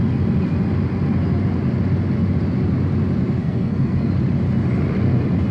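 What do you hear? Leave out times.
A group of motorcycle engines rumbling steadily, heard from inside a car.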